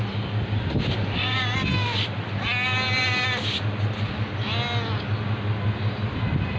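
Domestic cat meowing three times: a short meow about one and a half seconds in, a longer and louder one a second later, and a short one about four and a half seconds in. A steady low hum runs underneath.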